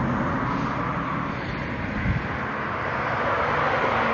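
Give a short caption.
Cars passing on a nearby road.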